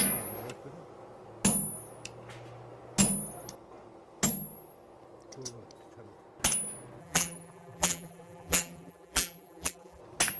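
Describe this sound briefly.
Hammer blows on hot iron at a blacksmith's anvil, each strike with a short, high metallic ring.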